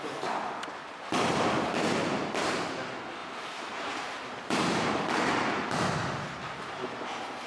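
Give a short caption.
Boxing gloves smacking into focus mitts in quick combinations.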